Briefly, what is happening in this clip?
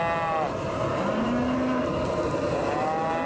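A calf bawling while it is branded with a hot iron: two long, loud, rising-and-falling bawls.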